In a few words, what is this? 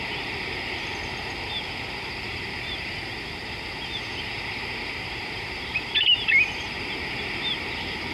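bird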